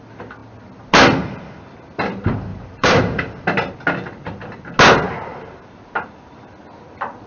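Pneumatic framing nailer firing nails into wooden framing: three loud sharp shots about two seconds apart, each with a short ring-out, with lighter knocks and taps between and after them.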